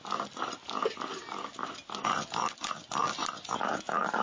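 Stone muller worked back and forth on a flat grinding stone (shil-nora), grinding a wet paste. It makes a quick run of rasping strokes, about four or five a second, with a few sharp knocks near the middle, and is louder in the second half.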